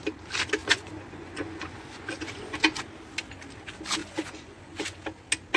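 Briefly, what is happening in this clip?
Socket ratchet clicking in irregular runs as bolts are run in on an old Scania engine, with the odd clink of metal on metal.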